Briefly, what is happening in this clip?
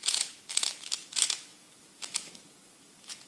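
55 mm Zhanchi 3x3 speed cube being turned rapidly by hand, a fast clicking and clacking of the layers. The turns come in bursts separated by short pauses.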